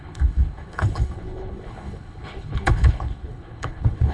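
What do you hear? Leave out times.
Keys clicking on a computer keyboard as a command is edited and typed: single keystrokes and short runs at an irregular pace, with pauses between.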